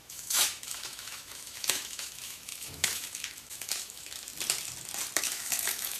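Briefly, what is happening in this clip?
Special-effects makeup and plastic wrap being peeled and pulled off skin.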